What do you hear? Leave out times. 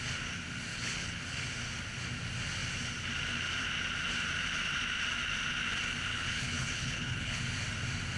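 Small boat's motor running steadily under way, a constant hum with a higher steady whine over the rush of water and wind.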